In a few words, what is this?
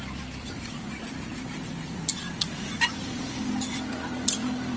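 spatula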